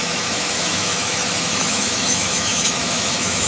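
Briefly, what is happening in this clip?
Metal lathe running, its cutting tool turning a steel plate held in the chuck: a steady scraping hiss of the cut over the machine's hum.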